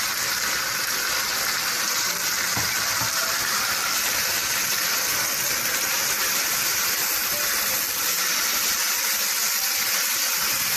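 Tofu, onion and tomato with ground spices frying in a hot pan, sizzling steadily as the mixture is stirred.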